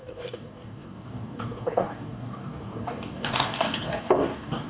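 A person drinking from a plastic cup, with slurping and swallowing sounds, the loudest stretch about three and a half seconds in. Near the end there is one sharp knock.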